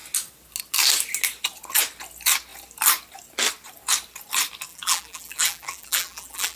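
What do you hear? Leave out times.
Raw celery stalk being bitten and chewed.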